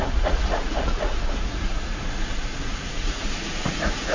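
Steam train on the move, the locomotive's exhaust beating rapidly at about six beats a second over a steady low rumble of the carriages; the beats drop away briefly midway and come back.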